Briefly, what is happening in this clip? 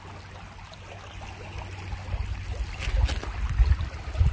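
Shallow woodland creek trickling steadily over stones and leaf litter.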